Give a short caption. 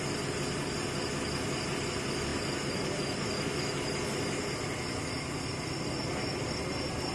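Steady low background rumble with a thin, high, evenly pulsing trill over it, like crickets.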